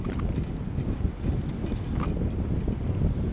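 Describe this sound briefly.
Strong wind buffeting the microphone of a camera on a moving bicycle, a steady low rumble.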